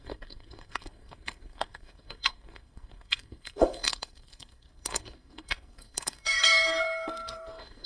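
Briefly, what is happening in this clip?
Close-up eating sounds: wet chewing with sharp crunches and bites as rice, fried chicken and raw young eggplant are eaten by hand.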